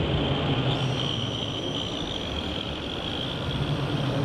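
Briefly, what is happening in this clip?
RC Ratrac 6000 snow groomer model driving over artificial snow: its electric drive and tracks give a steady high whine over a low hum. The general noise of a crowded hall runs behind it.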